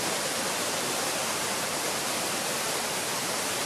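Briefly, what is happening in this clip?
Waterfall and the mountain stream below it rushing over rocks: a steady, loud, unbroken hiss of falling water.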